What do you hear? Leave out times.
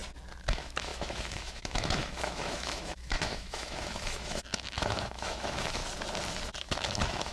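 Hands crushing flower-shaped blocks of reformed gym chalk into a bed of loose chalk powder: continuous crunching and crackling, with many sharp snaps as the pieces break apart and crumble.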